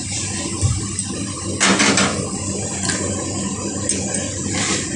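Metal spatula scraping and clinking against a steel kadai as frying masala is stirred, with one sharp clatter about two seconds in and a smaller click about four seconds in.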